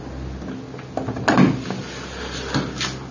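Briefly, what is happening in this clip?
Washing-machine control knobs clicking as they are turned through their detents.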